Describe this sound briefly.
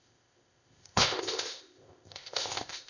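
A cat's wand toy rustling and tapping as it is flicked and dragged over a wooden floor. It comes as about seven short, scratchy bursts with quiet between them.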